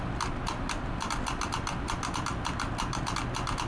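Battery-powered Disney Doorables Snow White figure's blinking-eye mechanism clicking: a rapid, slightly uneven run of light clicks, several a second.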